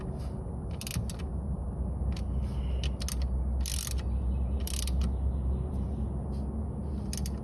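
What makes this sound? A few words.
ratchet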